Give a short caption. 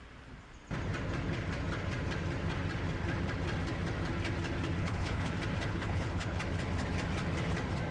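Passenger train rolling past close by: a loud, steady rumble and clickety-clack of coach wheels on the rails.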